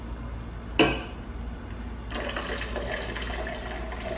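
A single knock about a second in, then from about two seconds in water pouring from a kettle into a bowl to dissolve gelatin powder.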